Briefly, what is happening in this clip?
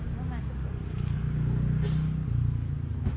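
Voices talking and calling around a busy seafood market stall over a steady low hum.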